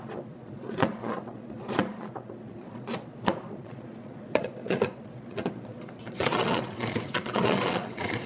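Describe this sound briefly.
Kitchen knife chopping food on a cutting board: irregular sharp knocks.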